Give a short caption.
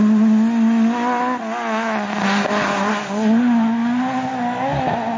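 Rally cars driven flat out past the microphone one after another, engines revving hard, with the pitch climbing and dropping sharply at gear changes and lifts. Each pass starts and stops abruptly, with a brief silence shortly before the last one.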